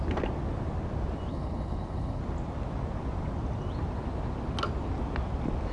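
Bicycle riding along a path: a steady low rumble of tyres and air, with a few light clicks and rattles from the bike and one sharper click about four and a half seconds in.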